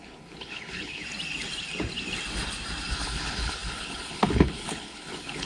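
A spinning rod cast and the reel cranking line back in, a faint run of ticks and hiss. There is one sharp knock about four seconds in.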